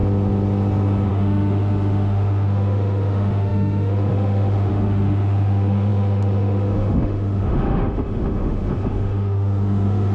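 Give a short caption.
Boat's outboard motor running steadily at cruising speed, an even engine drone.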